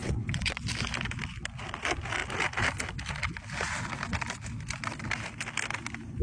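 Foil-laminate MRE pouch of dried cranberries crinkling and rustling as it is handled, tipped and shaken to pour the cranberries into a hand, a dense run of small crackles.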